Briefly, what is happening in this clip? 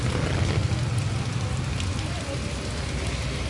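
Heavy downpour on a paved street: a steady hiss of rain hitting wet pavement and standing water.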